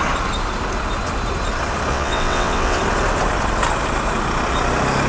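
Steady highway road and traffic noise heard from a motorcycle on the move, mostly a low, even rumble.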